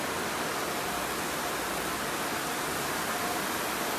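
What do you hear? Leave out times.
Conveyor car wash tunnel running: a steady rush of water spray and spinning cloth wrap brushes washing a car, with a faint machine hum underneath.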